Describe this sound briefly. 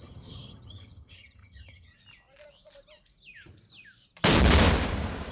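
Birds chirping.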